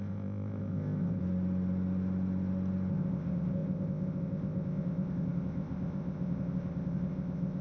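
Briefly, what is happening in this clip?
Car engine running steadily, a loud low drone heard from inside the cabin.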